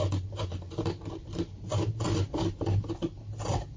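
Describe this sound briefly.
Steel bench chisel paring a spalted beech plane tote by hand: a long series of short, crisp slicing and scraping strokes, some in quick runs.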